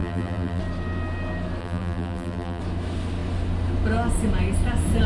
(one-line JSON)
{"title": "R. Vergueiro - Jardim Vila Mariana, São Paulo - SP, 04101-300, Brasil - São Paulos Subway", "date": "2018-10-03 13:47:00", "description": "Inside the São Paulo subway train, between the Trianon-masp and Cháraca klabin stations. Recorded with TASCAM DR-40 with internal microphones", "latitude": "-23.59", "longitude": "-46.63", "altitude": "787", "timezone": "America/Sao_Paulo"}